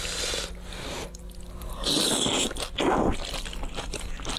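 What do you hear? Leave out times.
Close-miked eating of black bean sauce noodles: wet chewing and lip smacking.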